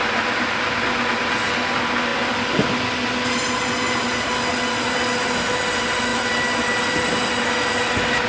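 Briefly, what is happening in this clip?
Sawmill running: a saw cutting wood, a constant rasping noise over a steady machine hum. A few sharp knocks break through it.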